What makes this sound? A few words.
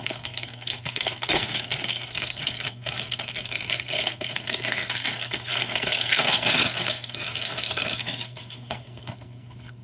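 plastic wrap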